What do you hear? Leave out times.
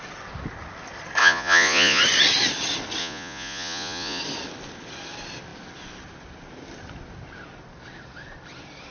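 Arrma Kraton 6S brushless RC truck being driven in bursts.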